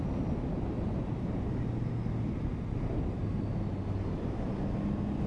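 Yamaha MT-09 SP's inline three-cylinder engine running under way at moderate revs, mixed with steady wind noise on the microphone.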